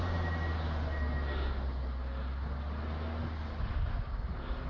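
Diesel engine of a tracked snow groomer running steadily. Near the end the steady hum gives way to uneven low rumbles.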